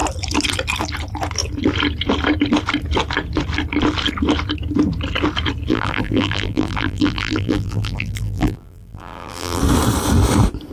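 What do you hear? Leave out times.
Close-miked eating of seafood ramyeon: wet chewing, smacking and crunching.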